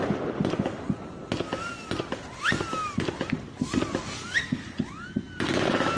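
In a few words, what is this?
fireworks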